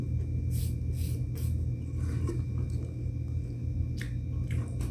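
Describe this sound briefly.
A person chewing a mouthful of khubz flatbread, heard as faint, irregular small clicks and smacks of the mouth over a low steady hum.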